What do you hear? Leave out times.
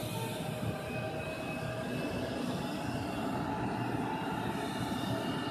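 Whine of the Embraer E175's GE CF34 turbofan engine spooling up during engine start, several steady whining tones rising slowly in pitch over a constant rushing hiss.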